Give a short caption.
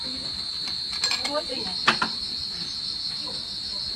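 Crickets trilling steadily at one high pitch, with a few sharp knocks and clatters.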